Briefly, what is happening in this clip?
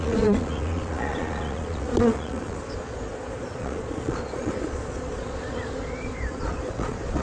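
Honeybees buzzing around an open hive.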